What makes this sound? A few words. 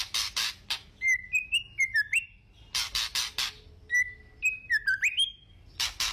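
shama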